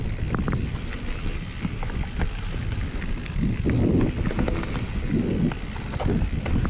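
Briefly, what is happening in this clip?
Mountain bike riding fast down a dirt trail: tyres rumbling over the ground and the bike rattling and clattering over bumps, with wind rushing on the on-board microphone.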